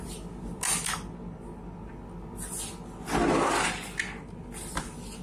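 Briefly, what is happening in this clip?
Plastic handling noises as a Dell laptop's battery release latches are slid and the battery pack is pulled from its bay.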